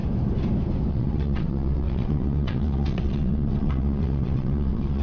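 Mount Washington Cog Railway coach rumbling steadily as the train descends the mountain, heard from inside the coach, with scattered light clicks and rattles.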